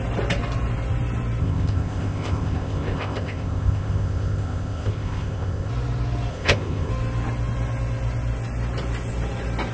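Excavator diesel engine running steadily, with scattered clanks and knocks. The loudest knock comes about six and a half seconds in.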